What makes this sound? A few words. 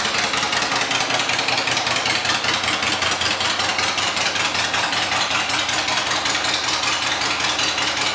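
motorcycle engine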